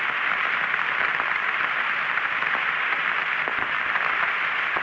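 Steady radio static: the hiss of the open air-to-ground voice channel between transmissions, narrow in range like a radio link, with a few faint clicks.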